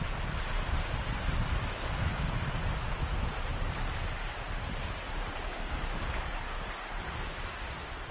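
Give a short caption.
Steady rush of sea surf and wind, with wind buffeting the microphone as a low rumble.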